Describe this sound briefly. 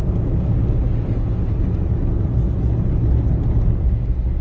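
Steady low road and engine rumble inside a moving car's cabin while driving.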